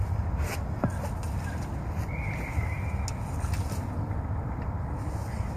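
Outdoor handling noise: a few small clicks and rustles as a landing net is handled, over a steady low rumble, with a faint brief tone about halfway through.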